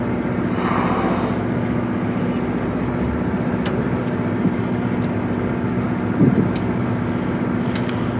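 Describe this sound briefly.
A boat engine running with a steady low drone, with wind noise on the microphone over it.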